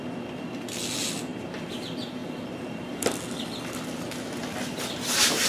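A cat batting a small plastic bottle cap across a wooden floor: a sharp click just before three seconds in, with short scuffling rushes about a second in and, loudest, near the end. Faint high chirps come and go over a steady low hum.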